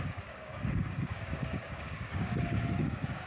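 Massey Ferguson tractor's diesel engine labouring as it hauls a loaded trolley up a sandy track, with a faint steady whine. Gusts of wind buffet the microphone.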